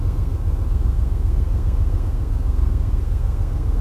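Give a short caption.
Steady low rumble of an idling engine, unchanging throughout, with faint steady tones above it.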